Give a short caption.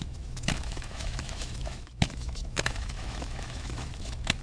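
Coloured gym chalk blocks being crushed and crumbled by hand: a continuous, irregular crunching and crackling, with sharp snaps as pieces break apart.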